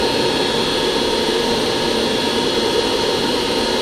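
Hot air rework station blowing: a steady hiss with a low mains hum.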